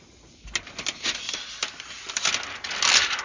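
Protective plastic film being peeled off a new car's dashboard display screen, crackling and crinkling in an irregular run of sharp crackles. It starts about half a second in and is loudest around two and a half seconds in.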